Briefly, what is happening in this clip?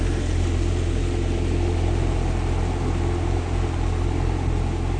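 A tractor engine running steadily as it ploughs a flooded paddy field, heard as a low, even hum.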